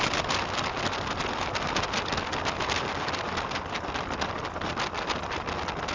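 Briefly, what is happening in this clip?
Aeronca Chief's Continental A-65 flat-four engine running at low taxi power, with the propeller blast buffeting an exterior microphone.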